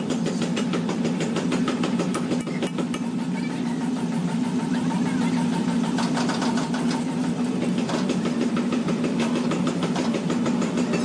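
An engine running steadily at an even, low pitch, with a fast, regular clatter over it.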